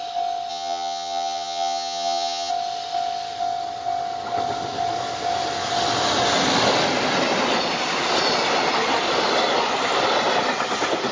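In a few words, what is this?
freight train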